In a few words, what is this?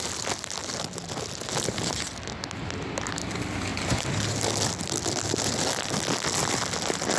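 pigeon flock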